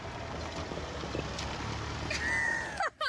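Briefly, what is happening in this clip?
Golf cart driving on a gravel driveway.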